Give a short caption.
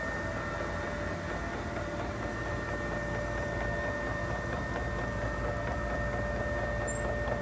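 A 2019 Dynapac SD2500CS crawler asphalt paver travelling on its tracks: its diesel engine running steadily, with a steady high whine over the engine note.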